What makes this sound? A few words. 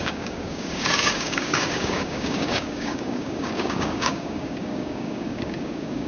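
handling noise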